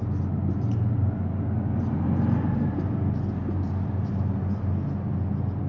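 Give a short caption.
Steady low background rumble with a hum. Faint short strokes of a marker writing on a whiteboard sound over it.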